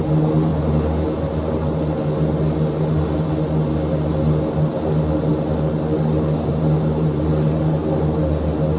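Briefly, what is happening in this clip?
Antonov An-26's twin turboprop engines and propellers running steadily: an even, low propeller drone with a stack of humming tones that holds the same pitch throughout.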